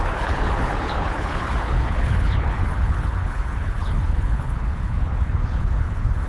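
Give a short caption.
Road traffic heard from a moving bicycle on an asphalt bike path.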